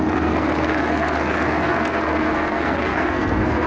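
Large crowd applauding steadily: a dense, even clatter of many hands clapping, with a faint steady hum beneath it.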